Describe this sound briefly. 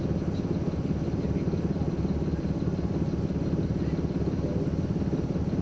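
Caterpillar C13 ACERT diesel engine of a NABI 416.15 transit bus running steadily, heard from inside the bus. The level holds even, with no revving up or down.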